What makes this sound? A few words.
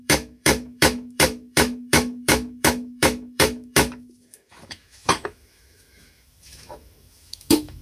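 hammer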